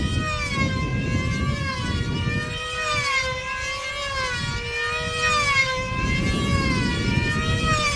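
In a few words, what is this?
model airplane engine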